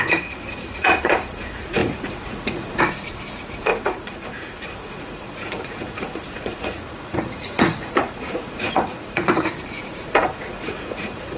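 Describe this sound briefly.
Cherry-wood barrel staves being stood upright one by one and gathered into a raising hoop: irregular hollow wooden knocks and clatters as staves bump against each other, the hoop and the workbench.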